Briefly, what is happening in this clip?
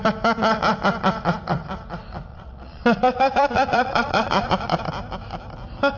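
Kuntilanak ghost's laugh as used in Indonesian horror: a high, rapid 'hihihi' cackle in four long runs with short breaks between them, over a low droning hum.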